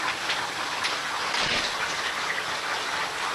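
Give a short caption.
Rain falling steadily outdoors.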